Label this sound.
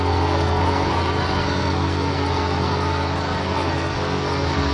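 engine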